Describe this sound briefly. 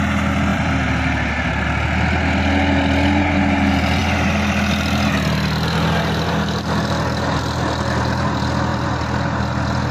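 Sonalika DI-50 RX tractor's diesel engine working under load while pulling a rotary tiller through the soil.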